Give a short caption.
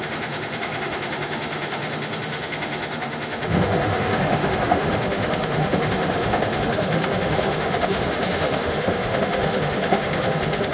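1988 Wiatka 14 front-loading washing machine in its wash phase.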